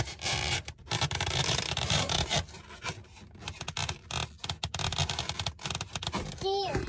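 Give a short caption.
Close, irregular rubbing and scraping noises, like things being handled and brushed right against the microphone.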